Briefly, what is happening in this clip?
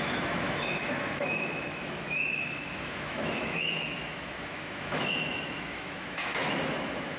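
Flywheel-driven mechanical forging presses running in a forge shop.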